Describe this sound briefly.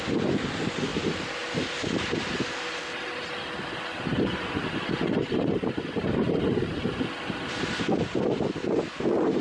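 Wind buffeting the microphone in irregular gusts over a faint, steady machine hum.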